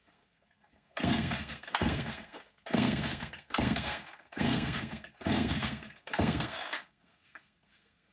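Husqvarna 365 Special two-stroke chainsaw cranked over by its recoil starter seven times in quick succession, with the spark plug out and a compression gauge screwed in. Each pull is a short whirring rush of cord and flywheel, and the engine does not fire. This is a compression test, and the gauge settles at about 130 psi, low enough that the owner expects it needs new rings.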